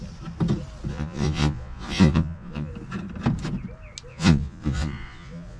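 A replacement window regulator and motor assembly being worked by hand into a car door's cavity: irregular clunks, taps and rattles of the part against the door's sheet-metal inner panel, with louder knocks about two seconds in and again about four seconds in.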